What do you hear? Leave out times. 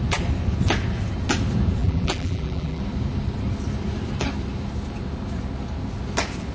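Sharp hand slaps from a pencak silat form.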